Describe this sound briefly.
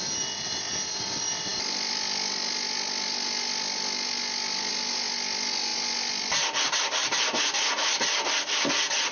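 Villager VLN355 bench grinder running, its wheel working the steel edge of an axe blade, with a steady hum.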